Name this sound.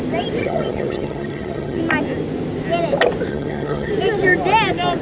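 kayak paddling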